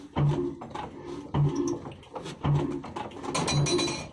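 Old Ruston Hornsby-type flywheel diesel engine being hand-cranked to start, turning over slowly with a low chuff about once a second. A brief high squeal comes near the end.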